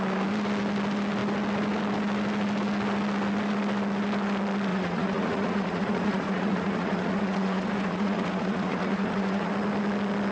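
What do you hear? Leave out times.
DJI Phantom quadcopter's motors and propellers humming steadily at one pitch, heard from on board the drone.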